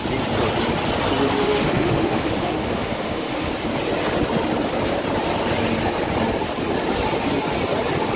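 A bus driving along, heard from inside its cabin: a steady mix of engine and road noise with no break.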